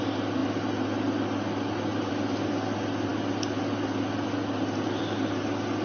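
Steady low hum with an even hiss behind it, unchanging throughout: room background noise such as a fan or appliance running.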